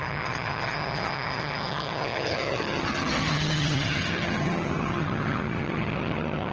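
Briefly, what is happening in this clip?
Propeller fighters' piston engines running.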